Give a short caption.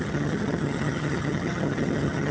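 Motorcycle engines running steadily on the move.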